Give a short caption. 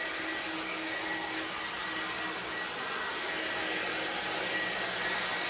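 An electric blower-type motor, such as a vacuum or air dryer, running steadily: a constant rush of air with a steady motor whine.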